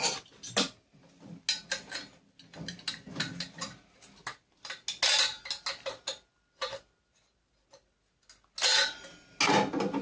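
Irregular metallic clicks, clinks and rattles of a microwave magnetron being handled and worked apart by hand, with louder clatters about half a second in, around the middle and twice near the end, and a quiet pause shortly before the end.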